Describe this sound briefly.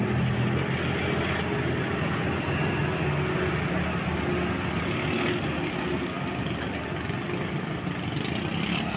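Heavy diesel truck engines labouring up a steep hairpin climb. Other car and motorcycle engines are heard around it.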